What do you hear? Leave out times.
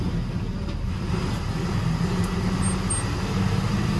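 Bus driving at speed: a steady low road rumble, with the engine note rising and falling several times.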